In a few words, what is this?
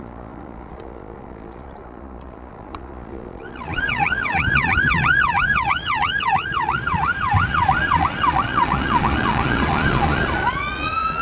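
siren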